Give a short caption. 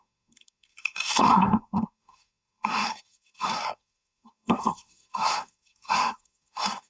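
Gloved hands rubbing spice coating onto raw fish steaks and handling them in a metal basin while marinating them for frying. More than a dozen short, irregular knocks and rubs, with silent gaps between.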